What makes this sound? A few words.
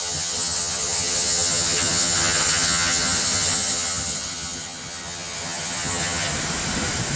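steam engine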